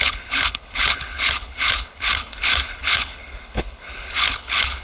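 Airsoft rifle fired in quick semi-automatic shots, a sharp click about every 0.4 seconds: a string of eight, a pause of about a second, then three more.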